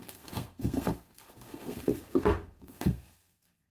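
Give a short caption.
Plastic shrink wrap being torn and peeled off a cardboard board-game box.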